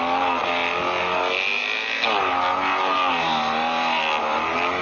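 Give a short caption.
Engine-driven branch shredder running under load, its engine note dipping and recovering again and again as branches are fed in and chewed through.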